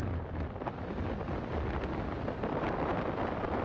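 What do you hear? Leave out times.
Loud wind buffeting the microphone at the side window of a moving Toyota Fortuner, with the SUV's engine and tyres on sand running underneath.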